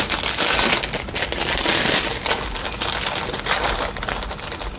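Clear plastic packet crinkling continuously as it is handled and opened, a dense crackle of plastic with many small snaps.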